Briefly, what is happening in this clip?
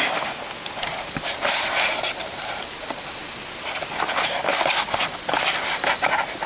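Small cardboard box handled and turned in the hands: faint scraping and rustling of fingers and nails on the cardboard, in several short clusters with quiet between.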